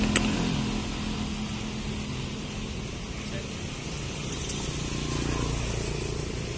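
Street traffic rumbling steadily. A passing vehicle's hum slides down and fades about half a second in, and there is a single sharp click just before it.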